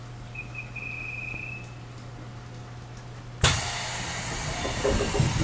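Pneumatic doors of a JR Central 373-series electric train closing: a loud hiss of compressed air for about two seconds, with a few thumps as the doors slide shut. A faint high tone sounds about half a second in.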